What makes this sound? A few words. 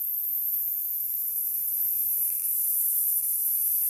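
welding arc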